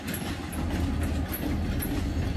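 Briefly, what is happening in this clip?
Diesel locomotive's multi-note horn sounding the grade-crossing signal.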